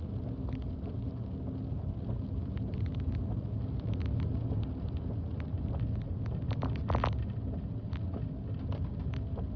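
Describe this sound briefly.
Car driving along a wet road, heard from inside the cabin: a steady low rumble of engine and tyres.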